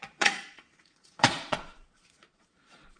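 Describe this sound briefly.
Clinks and taps of small screws and a screwdriver against the engine's fan shroud as the shroud screws are started by hand.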